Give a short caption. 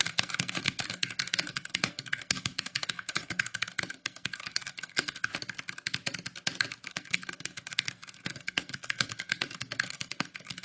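Ducky One 2 Mecha Mini 60% mechanical keyboard with Cherry MX Silver linear switches and thick PBT keycaps being typed on as a sound test. It starts as clusters of separate key presses.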